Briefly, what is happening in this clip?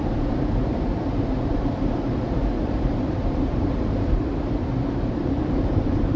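Steady low road and engine noise of a car driving through a road tunnel, heard from inside the cabin.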